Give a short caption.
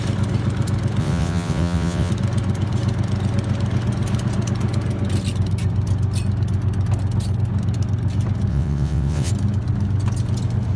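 RGE-20 diesel-electric locomotive running steadily under way.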